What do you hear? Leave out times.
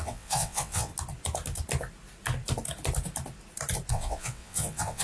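Typing on a computer keyboard.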